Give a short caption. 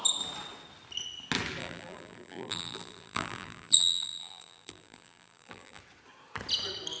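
A basketball being dribbled on a hardwood gym floor, with repeated sharp bounces that echo in the hall. Short high sneaker squeaks sound in between.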